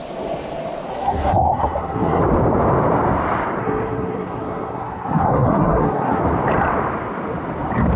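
Small sea waves washing in over a pebble shore, swelling and falling back about every three seconds, with one sharp knock about one and a half seconds in.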